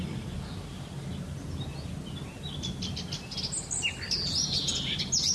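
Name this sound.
bird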